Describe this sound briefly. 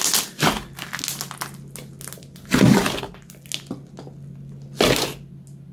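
Crunchy slime squeezed and kneaded by hand, crackling and crinkling in short bursts.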